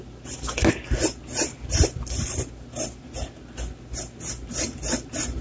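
Pencil strokes scratching on paper while drawing: a faint run of short strokes, two or three a second, with a sharper tick about half a second in.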